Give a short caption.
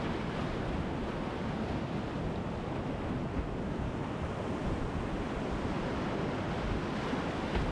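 Whitewater rapids rushing steadily, with wind rumbling on the microphone.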